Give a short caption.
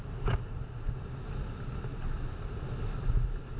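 Bike ride over a rough trail.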